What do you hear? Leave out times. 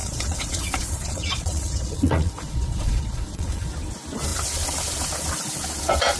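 A pot of pork broth with saba bananas and green beans bubbling at a boil: a faint, steady simmer.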